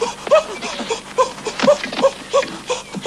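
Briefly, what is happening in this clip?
A chorus of ape-like vocal calls from fur-clad primitive humans.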